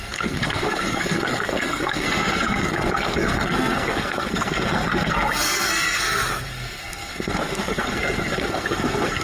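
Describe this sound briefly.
Scuba diver breathing through a regulator underwater.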